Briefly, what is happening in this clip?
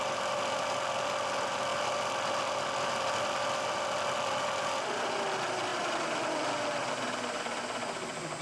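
Milling machine cutting metal with a small carbide end mill, a steady whine over a hiss of cutting noise.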